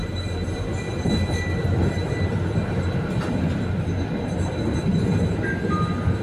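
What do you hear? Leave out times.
Interior of a Pesa-modernised Konstal 805Na tram pulling away from a stop.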